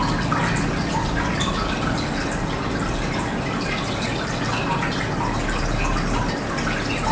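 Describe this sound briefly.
Soft scattered clicks and light rustles of small miniature pieces being set by hand into loose soil, over a steady hiss.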